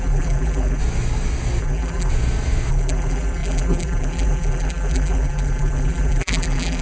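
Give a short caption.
Steady hum and hiss of automated seeding-line machinery running.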